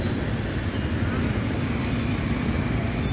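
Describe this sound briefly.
Motor scooters running in slow, dense traffic, heard from a riding scooter among them: a steady low engine and road rumble.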